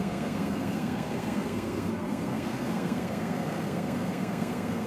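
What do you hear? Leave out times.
Homemade 3/4-inch venturi propane forge burner with a #57 (1.1 mm) brass orifice, burning with a steady rushing jet flame.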